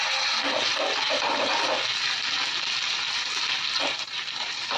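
Chopped garlic and ginger sizzling in hot ghee in a small tadka pan, with a spoon stirring and now and then knocking against the pan.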